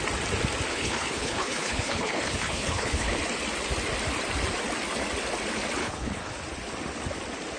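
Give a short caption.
A small mountain creek running and trickling over rocks, a steady rush of water.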